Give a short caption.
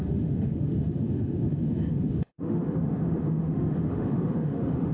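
Steady, low cabin noise of a jet airliner in flight, the engines and airflow heard from a window seat.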